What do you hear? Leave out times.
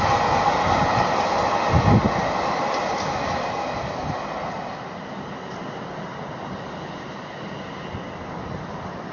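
Freight train of covered box wagons rolling past and fading away.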